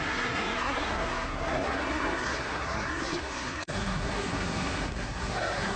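Steady outdoor vehicle and engine noise. About three and a half seconds in, it breaks off for an instant at a cut and gives way to the steady low hum of a truck engine idling.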